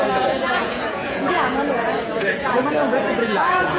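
Several people talking at once in overlapping, indistinct conversation.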